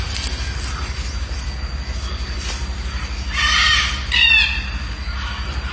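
A blue-mutation blue-and-gold macaw gives a rough, raspy squawk about three and a half seconds in, then a short, louder pitched call just after, over a low steady hum.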